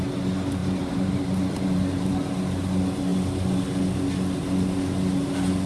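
Steady low mechanical hum of a running motor, pulsing evenly about twice a second.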